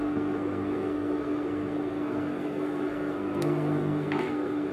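Juki industrial sewing machine's motor humming steadily while the machine is switched on but not stitching. A single sharp click a little past three and a half seconds in, then a brief rustle of fabric being handled.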